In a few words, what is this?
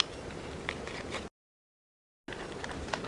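paper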